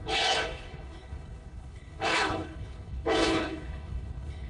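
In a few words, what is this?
train horn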